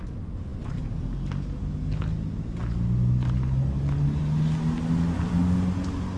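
A motor vehicle passing close by on the street, its engine note rising in pitch as it speeds up and loudest about three and a half to five and a half seconds in. Footsteps at a steady walking pace tick underneath.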